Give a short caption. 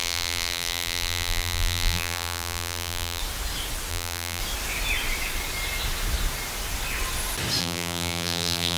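Outdoor rural ambience.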